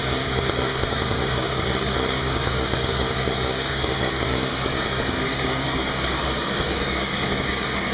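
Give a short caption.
Craftsman 5 hp two-stroke snowblower engine running steadily on its test run after a carburetor repair.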